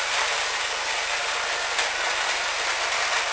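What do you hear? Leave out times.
Vintage Nikko Super Tanker radio-controlled truck's small electric motor and gearbox whirring steadily as it drives.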